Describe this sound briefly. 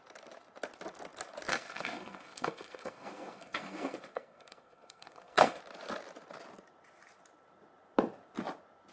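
Stiff clear plastic blister tray crinkling and crackling as the sticky tape holding it shut is undone and pulled off, in irregular spurts. One sharp click.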